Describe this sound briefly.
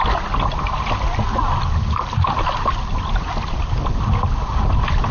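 Sea kayak being paddled through choppy water: water splashing and slapping against the hull in irregular small splashes over a low rumble.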